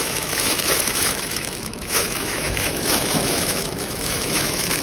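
Soft, irregular crinkling and rustling of a disposable plastic glove handling amaryllis bulbs with dry papery skins and roots.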